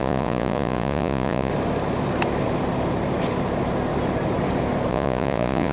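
Steady low rumble with a faint continuous hum, engine-like, with one short faint click about two seconds in.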